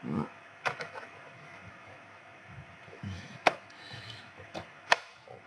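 Handling sounds of a plastic clamshell pack and a laptop RAM stick being fitted: three sharp plastic clicks, spread out, among quieter knocks and rustles.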